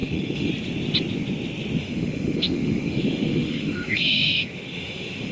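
Marsh ambience in spring rain: a steady high-pitched chorus of animal calls with sharper single notes every second or so, and one loud half-second call about three and a half seconds in, over a low fluttering noise.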